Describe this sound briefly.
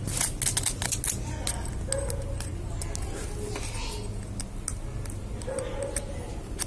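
Precision screwdriver tip clicking and scraping against a phone's frame and small internal parts as they are pried loose.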